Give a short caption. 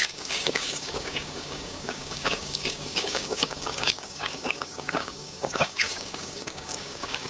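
Close-miked chewing of a chocolate cake slice with a crisp chocolate wafer top: irregular sharp crackles and wet mouth clicks throughout.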